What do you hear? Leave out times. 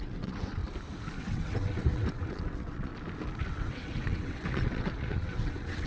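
Wind buffeting the camera microphone as a mountain bike rolls fast down a dirt singletrack, with an uneven rumble and knocks from the tyres and bike over the bumpy trail.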